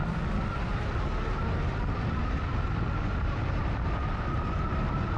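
Hiboy P6 fat-tire e-bike riding over a gravel dirt road, heard up close at the rear wheel: a loud, steady rumble of the knobby fat tyres and wind, with a steady whine from the rear hub motor.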